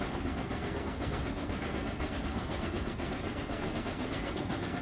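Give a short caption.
Steam-hauled heritage train running, heard from an open carriage window: a steady rumble of wheels on the rails.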